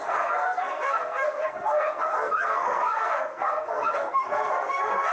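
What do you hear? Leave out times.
Many sled dogs barking at once in a dense, unbroken din that never lets up: the eager noise of a harnessed team and kennel dogs waiting to run.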